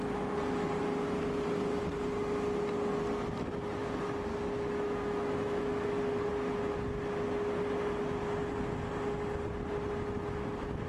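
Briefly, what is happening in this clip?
Tour boat's engine running with a steady hum, heard from the back of the boat, with wind rushing over the microphone.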